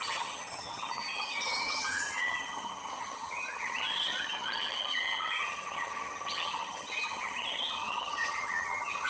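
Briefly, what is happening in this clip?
Many small birds chirping and trilling in a forest chorus over a steady background drone.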